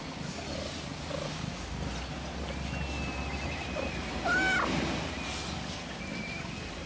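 Black cat purring quietly, a low steady rumble, as it is stroked and rubs against a person's legs. About four and a half seconds in there is a brief rising-and-falling cry, the loudest sound.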